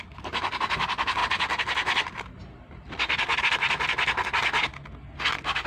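Sandpaper rubbed rapidly back and forth across a small plastic bottle cap, sanding down its pierced face. It comes in three bursts of quick strokes with short pauses between.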